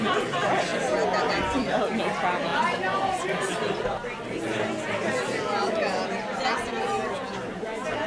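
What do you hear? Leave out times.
Many people talking at once: a steady, overlapping crowd chatter in a large hall, with no single voice standing out.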